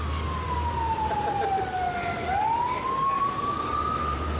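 Ambulance siren wailing: one slow tone that falls for about two and a half seconds, then rises again.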